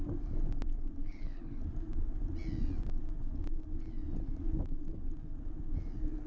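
Steady low rumble of wind and road noise on a bicycle-mounted action camera while riding, with occasional sharp clicks and rattles. Over it, a short high-pitched call repeats every second or two.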